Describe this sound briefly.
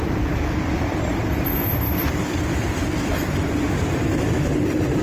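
Articulated electric tram passing close by on street track.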